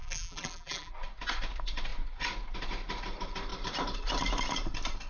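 Airsoft gunfire: an irregular series of sharp cracks and clicks of shots and BBs striking, with a quick cluster about four seconds in.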